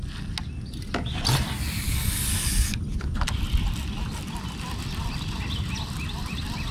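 A cast with a baitcasting rod and reel: the line hisses off the spinning spool for about a second and a half, then a sharp click near the middle as the reel is engaged. The lure is then reeled in with faint, even ticks, about four a second, over a steady low rumble.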